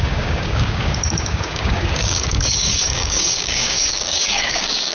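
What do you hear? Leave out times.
Spinning reel being cranked in spells.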